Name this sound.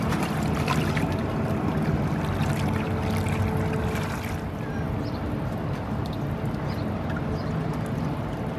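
boat engine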